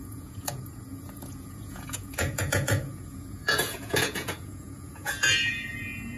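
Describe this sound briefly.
A metal spoon clinking and scraping against a stainless steel pot while stirring a stew.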